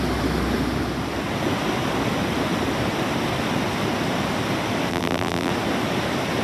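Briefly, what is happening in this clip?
Steady rush of a small mountain creek tumbling over rocks in shallow cascades.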